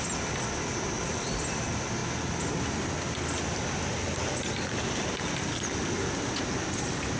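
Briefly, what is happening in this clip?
Steady high insect chorus trilling, with a finely pulsing note above it, and a few light clicks scattered through.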